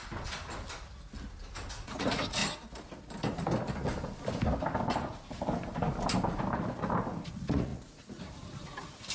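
A herd of young goats clattering on hooves down a concrete passage and into a pen, with metal gates and pen barriers rattling and knocking. The clatter is densest in the middle and ends with a sharp knock about seven and a half seconds in.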